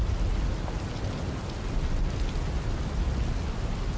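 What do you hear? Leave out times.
Heavy rain falling steadily, with thunder.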